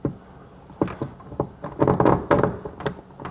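A cloth being rubbed over a panel in a few short wiping strokes, most of them bunched together about two to three seconds in.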